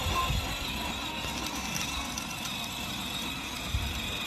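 Battery-powered ride-on toy car driving along asphalt: a steady high whine from its electric drive motors over the low rumble of its plastic wheels.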